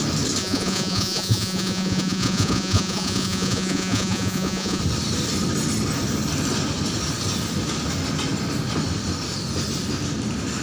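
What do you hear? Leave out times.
Loaded BCNA covered freight wagons of a goods train rolling past at close range.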